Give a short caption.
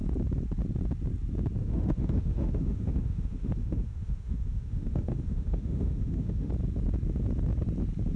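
Wind buffeting the microphone: a loud, unsteady low rumble.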